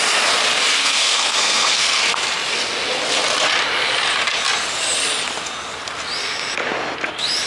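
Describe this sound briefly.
Capricorn E801 radio-controlled racing car lapping the track: its motor and tyres swell loud as it passes and fade as it pulls away, with a rising whine each time it accelerates.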